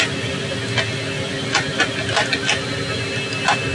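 Sharp, irregular clicks and taps, about eight in all, of a screwdriver and small screws working against a laptop's chassis, over a faint steady hum.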